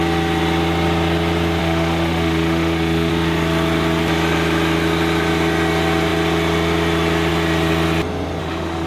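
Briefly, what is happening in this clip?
John Deere 1025R compact tractor's three-cylinder diesel engine running at a steady speed while the tractor works a rear box blade through loose dirt.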